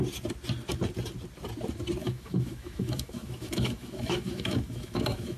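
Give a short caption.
Thin flathead screwdriver turning a slotted, just-loosened screw out of an RC truck: a run of small, irregular clicks and scrapes as the blade works in the cut slot.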